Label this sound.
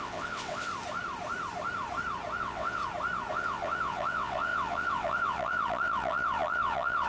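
siren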